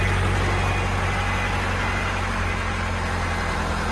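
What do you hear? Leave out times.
Small dump truck loaded with sand, its engine running at low speed as it creeps through a tight gap.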